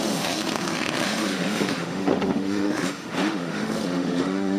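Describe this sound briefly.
Small-bore motocross bike engines revving hard and easing off as riders race past, the pitch rising and falling over and over through the jumps.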